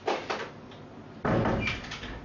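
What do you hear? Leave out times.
Wooden room door being shut.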